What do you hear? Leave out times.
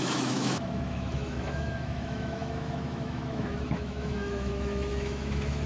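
A tractor-mounted mower running through tall grass with a loud hiss of cutting.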